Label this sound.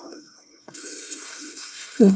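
frying oil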